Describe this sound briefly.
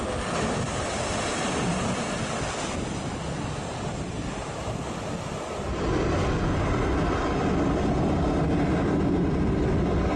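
Jet airliner's engines running at high thrust for takeoff, with jet blast sweeping the beach.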